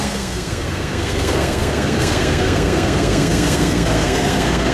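A UAZ off-roader's engine running as it drives through a flooded, muddy track, with water churning and splashing around the wheels. It grows louder after about a second.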